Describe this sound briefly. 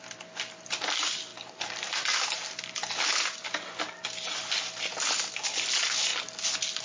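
Knife cracking and scraping away a hard, oven-baked salt crust from a whole tilapia, in many irregular crunches and scrapes.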